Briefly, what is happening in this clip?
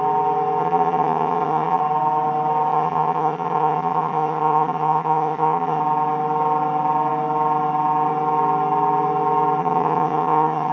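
Taig CNC milling machine cutting brass with a fine end mill: a steady high spindle whine.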